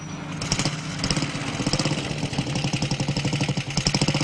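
Motorcycle engine running with a rapid, even firing beat; it becomes much louder about half a second in and louder again near the end.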